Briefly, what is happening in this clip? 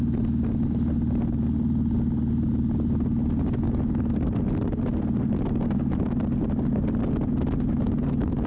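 Motorcycle engine running steadily under way, heard from on board, with wind buffeting the microphone.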